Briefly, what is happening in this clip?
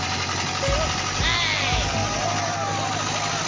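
A group of men shouting and calling out to each other as they push a road roller by hand, over the steady low drone of an engine running.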